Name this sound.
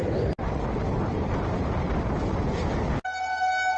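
train horn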